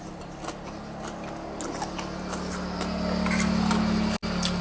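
Close-miked eating sounds of rice noodles in curry: the noodles are slurped in, then chewed with small wet clicks. A steady low hum runs underneath and grows louder about halfway through, and the sound cuts out for an instant near the end.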